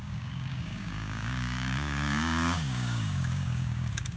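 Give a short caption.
Enduro dirt bike engines revving hard along a dirt course. The engine pitch rises and falls over and over with throttle and gear changes.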